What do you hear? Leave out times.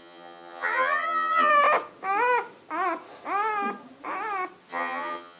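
Newborn Weimaraner puppy crying.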